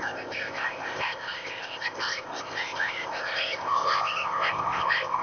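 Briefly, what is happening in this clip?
Players and sideline spectators at a youth soccer match shouting and calling over one another, no words clear.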